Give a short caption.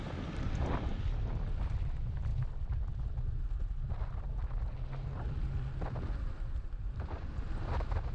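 Wind buffeting an action camera's microphone while riding a mountain bike on a dirt road, a dense, steady rumble with scattered clicks and rattles from the bike on the rough ground.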